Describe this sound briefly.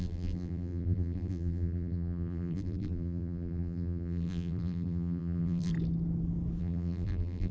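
A motor droning steadily at a low pitch over a low rumble.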